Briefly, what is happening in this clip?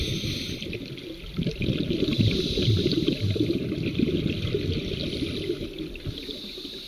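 Scuba diver breathing through a regulator underwater.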